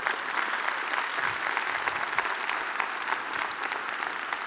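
Conference audience applauding steadily.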